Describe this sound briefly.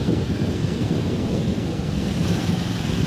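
Motorcycle being ridden along a road, its engine and the wind noise on the microphone making a steady loud din.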